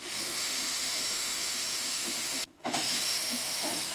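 Cordless drill-driver running in two bursts, the first about two and a half seconds and the second shorter after a brief pause, each with a steady high whine that spins up and winds down: backing out the screws that hold a power strip in a server rack.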